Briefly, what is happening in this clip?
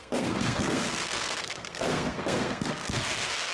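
Consumer fireworks batteries firing shot after shot.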